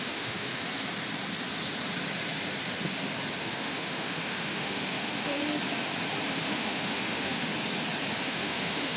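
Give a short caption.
Heavy downpour: rain pouring down in a dense, steady hiss.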